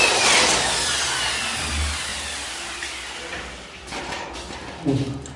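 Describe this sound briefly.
Corded electric drill boring through galvanized steel furring channel, its pitch repeatedly dipping and recovering as the bit bites into the metal.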